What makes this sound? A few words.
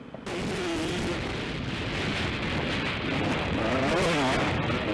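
motorcycle engine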